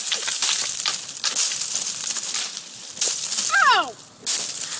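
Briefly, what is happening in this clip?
Ice being knocked and broken off frozen branches.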